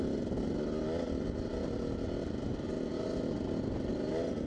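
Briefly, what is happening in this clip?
Dirt bike engine running as it is ridden along a trail.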